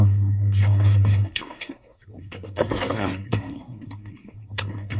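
Close-up eating sounds of a person chewing a mouthful of curry and rice by hand: wet smacks and clicks of lips and food. A steady low hum underneath breaks off about one and a half seconds in.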